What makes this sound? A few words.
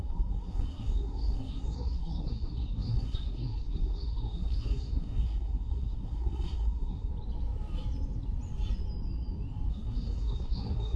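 birds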